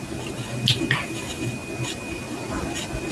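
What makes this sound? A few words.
click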